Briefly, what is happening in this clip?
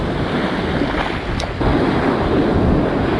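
Ocean surf breaking and washing up a sandy beach, with wind buffeting the microphone.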